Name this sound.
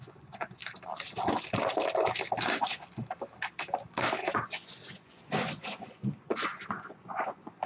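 plastic wrapper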